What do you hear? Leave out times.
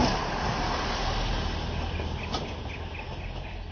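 Wind and road rush on a head-mounted camera as a bicycle coasts downhill.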